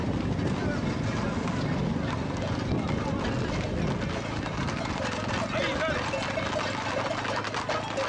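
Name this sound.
crowd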